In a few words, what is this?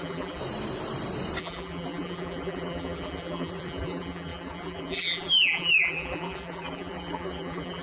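crickets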